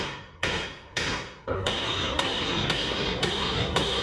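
Steel hammer blows on the front suspension knuckle at the upper ball joint, about two a second, each with a metallic ring that carries on between blows from about two seconds in. The hammering is to shock the ball joint's taper free of the knuckle so the knuckle drops away from the control arm.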